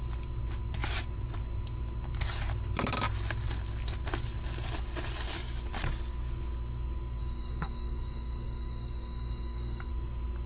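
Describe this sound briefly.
Hands handling and opening a cardboard hockey card hobby box: scattered clicks and knocks.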